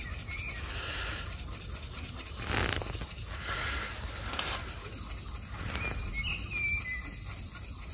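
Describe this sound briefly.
Mamod model steam traction engine running under steam, its small oscillating cylinder chuffing in a fast, even beat with a hiss of steam. It grows slowly fainter as the engine drives away.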